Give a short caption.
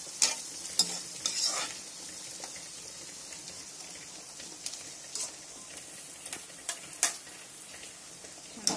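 Chopped onions, green chillies and curry leaves sizzling in hot oil in a kadai, with a spoon scraping and clicking against the pan as they are stirred.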